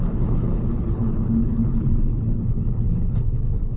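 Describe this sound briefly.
Alfa Romeo Giulietta 1.75 TBi's turbocharged four-cylinder petrol engine heard from inside the cabin during a hard acceleration run.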